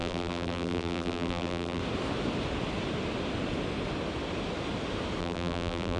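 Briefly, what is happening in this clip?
Ocean surf breaking and washing up a sandy beach, a steady rush of water, with some wind on the microphone.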